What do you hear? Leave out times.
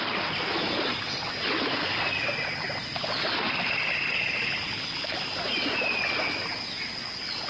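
Water splashing and sloshing as animals swim across a river and clamber out onto the bank, with faint bird chirps behind.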